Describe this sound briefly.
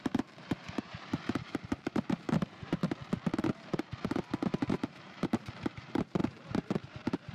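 Fireworks display: a rapid, continuous string of sharp bangs and crackles from aerial shells bursting. The bangs come thickest and deepest in the first three quarters.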